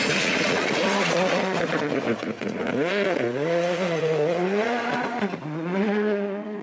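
Citroën C3 Rally2's turbocharged 1.6-litre four-cylinder engine at full throttle as the rally car approaches and passes by, with a cluster of sharp cracks about two and a half seconds in. After that the revs rise and fall repeatedly, and the sound fades away near the end.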